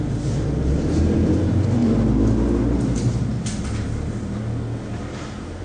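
A low rumble that swells about one and a half seconds in and fades toward the end.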